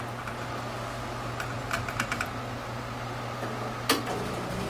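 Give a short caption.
AnaJet direct-to-garment printer running: the print head carriage travels along its rail over a steady motor hum, with scattered clicks and knocks from the mechanism.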